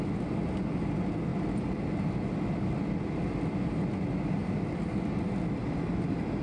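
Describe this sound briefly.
Steady cabin noise of a Boeing 737-800 in flight: a constant deep rush of engine and airflow, with a faint steady high whine above it.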